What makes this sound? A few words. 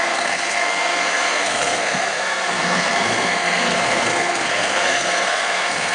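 hand mixer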